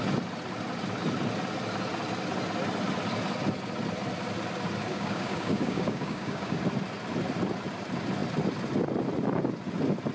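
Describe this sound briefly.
Engine of an early vintage racing car running steadily at idle.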